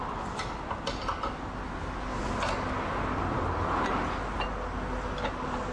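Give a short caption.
Scattered light metallic clinks and taps as the camshaft timing gear and its bolts are handled on a bare Hyundai D6CB engine, over a steady background hum.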